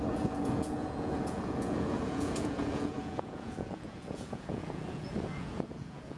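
Diesel locomotive rolling over a level crossing: a steady engine drone with sharp clicks of the wheels over the crossing rails. About three and a half seconds in it cuts off abruptly, leaving street traffic with motorbikes.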